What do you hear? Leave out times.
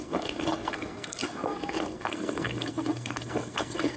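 Toddler biting and gnawing on a piece of lechon (roasted pig), making many small mouth clicks and smacks.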